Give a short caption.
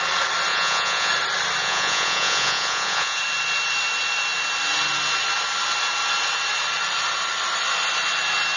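TOCMOC T185 cordless stick vacuum running with its motorised carpet brush head: a steady high-pitched motor whine over a rush of airflow as the head is pushed across carpet.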